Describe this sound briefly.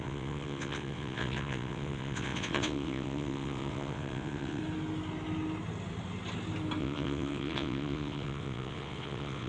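Case 851EX backhoe loader's diesel engine running steadily while the backhoe digs, with a whine that rises in and drops out several times as the arm works. A few short knocks are heard as the bucket handles earth.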